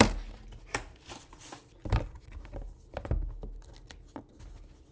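Unpacking a tablet folio case from its cardboard box: packaging rustling and crinkling, broken by several sharp taps and knocks on the desk, the loudest right at the start and others about one, two and three seconds in.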